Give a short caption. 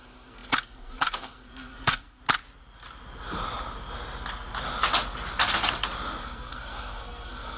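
Airsoft guns firing.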